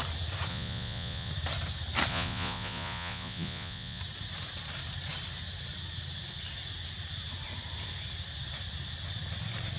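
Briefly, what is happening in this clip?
Forest ambience dominated by a steady high-pitched insect drone over a low rumble.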